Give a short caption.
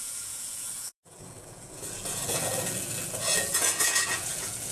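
Boiled masoor dal with bottle gourd poured into hot mustard oil tempered with garlic and dry chillies.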